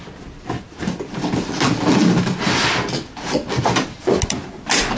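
Cardboard box flaps and packing material being pulled and rustled, with a few sharp clicks and knocks about four to five seconds in.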